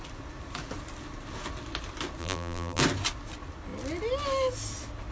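Adhesive silk-screen transfer being peeled up off a freshly pasted board: a few light clicks and crackles, then one louder sharp snap about three seconds in. A short rising vocal exclamation follows near the end.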